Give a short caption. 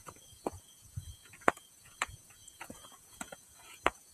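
Crickets chirping steadily and evenly in the background.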